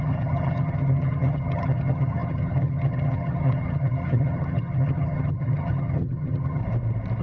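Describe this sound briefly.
Steady, loud low rumble of a bicycle rolling on wet pavement, picked up through a handlebar-mounted GoPro as road vibration and wind noise with a constant low hum.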